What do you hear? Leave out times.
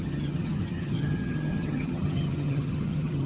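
Outdoor paddy-field background.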